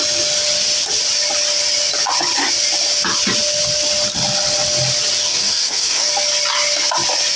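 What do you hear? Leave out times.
Vacuum cleaner running steadily with a high hiss, drawing chips from a power case trimmer, while a progressive reloading press is cycled stroke by stroke.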